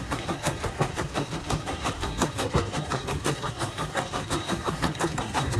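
Case 150 steam traction engine working hard under load, pulling a large gang plow. Its exhaust beats come in a rapid, even rhythm.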